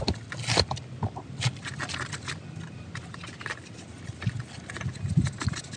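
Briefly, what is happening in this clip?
Scattered light scrapes, rubs and clicks from a dirty Stihl MS170 chainsaw being handled on a sheet-metal tray.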